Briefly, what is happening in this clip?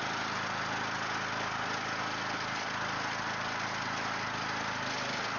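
Gasoline-engine pressure washer running at a steady speed, the small engine's drone mixed with the hiss of the soap spray from the wand.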